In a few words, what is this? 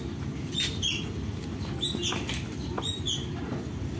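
dove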